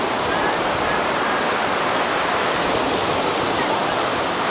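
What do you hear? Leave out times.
Atlantic surf breaking on a sandy beach: a steady wash of waves crashing and running up the shore.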